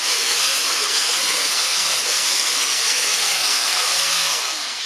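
Corded angle grinder running steadily against the tack welds on steel Unistrut, cleaning them up, its motor pitch wavering slightly under load. It winds down near the end.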